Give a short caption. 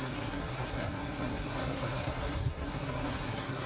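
Crane engine running steadily at a constant pitch while it lifts a wooden ship's frame into place.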